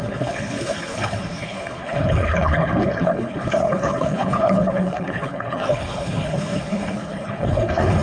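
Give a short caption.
Scuba divers' regulator breathing heard underwater.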